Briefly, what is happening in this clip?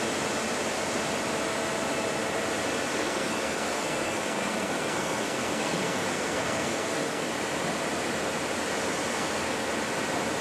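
Forest Line CNC floor-type boring mill running under power: a steady mechanical whir and hum with several held tones.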